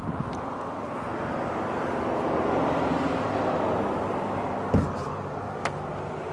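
Steady vehicle rumble that swells and fades around the middle, like a vehicle going past, with a few dull knocks and one sharp click about five and a half seconds in.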